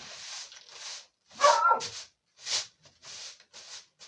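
Short grass broom swept in quick strokes across the floor: a run of brushing swishes about two a second. About one and a half seconds in, a short high cry rises above them.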